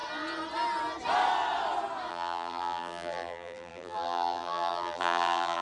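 Many men's voices chanting together in a Sufi dhikr, the voices overlapping in loud sung phrases. A new phrase starts about a second in and another near the end, with a brief lull between.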